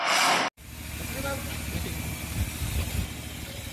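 A short whoosh at the very start, then outdoor background noise with a low rumble and faint voices.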